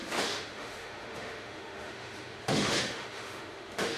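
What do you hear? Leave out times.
Boxing gloves landing during sparring.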